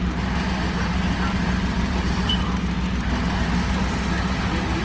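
Steady low hum with hiss from a Peugeot 108 radio head unit tuned to FM presets that carry no station, with two short, faint beeps as the touchscreen presets are pressed, about two and a half seconds in and near the end.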